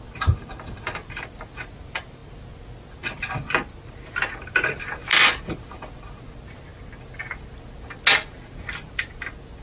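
Amazon parrots picking at a toy of plastic pieces on a glass tabletop: scattered light clicks and taps, with two sharper clacks, one about halfway through and one near the end.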